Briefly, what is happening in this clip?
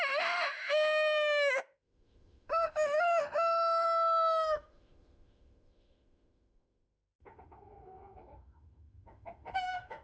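Rooster crowing.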